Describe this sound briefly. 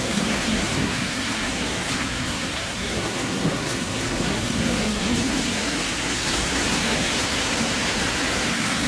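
Heavy rain pouring steadily onto wet pavement and standing water.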